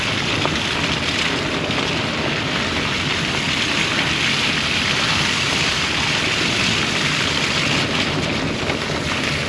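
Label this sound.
car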